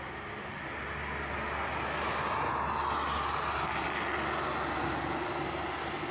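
An unseen vehicle passing: a rushing noise that builds to a peak about halfway through, then fades.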